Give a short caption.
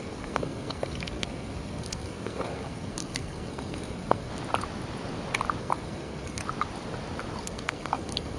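Gummy bears being chewed: a stream of short, faint mouth clicks and smacks.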